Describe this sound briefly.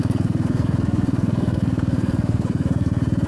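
Motorcycle engine running at a steady cruising pace with a low, even hum, under a continuous rush of wind and road noise.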